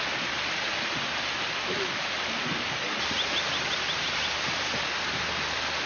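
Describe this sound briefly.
Steady hissing rush of hot-spring water running over travertine terraces.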